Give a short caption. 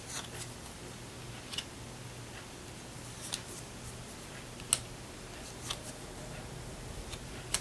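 Game cards laid down one at a time on a table.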